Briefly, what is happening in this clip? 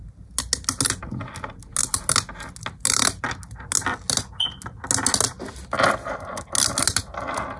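Handling noise from peeling a dust-absorber sticker off its paper backing and dabbing it on a phone's glass screen: irregular crinkles, rustles and small clicks.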